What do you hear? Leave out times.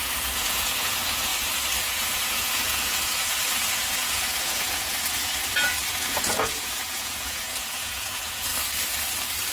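Pork medallions and apple pieces frying in sweet chilli sauce in a pan on a portable gas stove.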